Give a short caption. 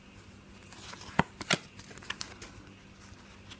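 Stack of cardboard trading cards being handled and flicked through by hand: soft rustling with scattered light clicks as cards are slid off the pile one at a time.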